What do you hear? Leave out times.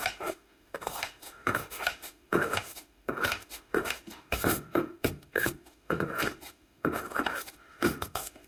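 Knife chopping raw duck tenderloin inside a stainless steel bowl.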